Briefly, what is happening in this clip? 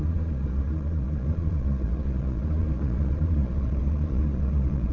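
Steady low rumble of a car driving along a flooded road, heard from inside the cabin.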